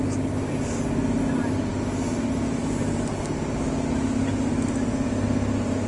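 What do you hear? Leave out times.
Boat engines running steadily under way, a constant low drone with a steady hum, heard from inside the passenger cabin.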